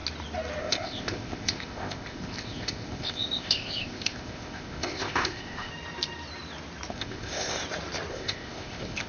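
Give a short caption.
Close-miked eating sounds: chewing and sharp wet mouth clicks and smacks, many times over, as rice and fish curry are eaten by hand.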